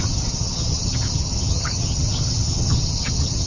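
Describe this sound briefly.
A chorus of cicadas keeps up a steady, high-pitched summer buzz.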